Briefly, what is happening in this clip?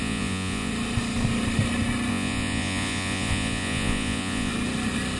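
Quad bike (ATV) engine running while riding a dirt trail, its pitch rising and falling with the throttle.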